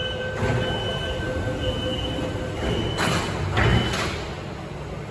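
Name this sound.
subway doors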